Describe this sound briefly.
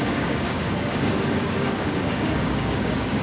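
Steady, loud drone of a light aircraft's engine and propeller in flight, heard from inside its cabin.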